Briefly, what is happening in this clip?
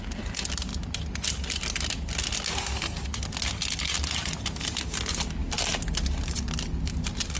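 Hands handling plastic-shrink-wrapped books and paper pages.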